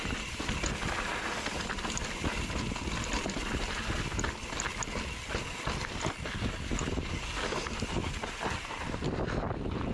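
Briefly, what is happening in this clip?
Wind buffeting the microphone of a camera riding along on a moving mountain bike, with a steady rumble of trail noise and scattered small clicks and rattles.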